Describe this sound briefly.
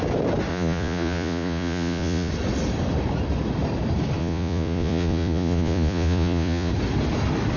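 Freight train cars rolling past close by: tank cars, boxcars and covered hoppers make a steady, loud rumble and rattle, with the clickety-clack of wheels over the rail joints.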